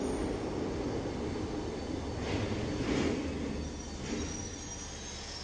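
Glasgow Subway train pulling into a station and slowing: a low rumble of steel wheels on rails that eases off as it slows. It is broken by a few brief hissing bursts about two to four seconds in and by thin, high wheel squeals, strongest near the end.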